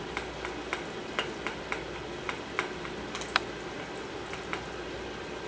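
Wooden chopsticks clicking and tapping against white ceramic bowls while stirring and picking up sticky sago starch: about a dozen irregular sharp clicks, two of them louder, over a steady low room hum.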